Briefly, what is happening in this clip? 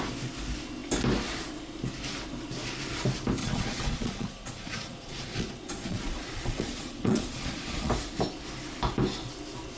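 Wooden spoon stirring a thick oat and Nutella mixture in a stainless steel saucepan, rustling through the oats and knocking against the metal sides.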